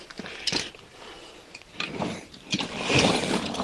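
Scraping, rustling and small knocks of a person clambering up through a tight rocky cave passage, body and gear rubbing on the stone, with a louder scuffle about three seconds in.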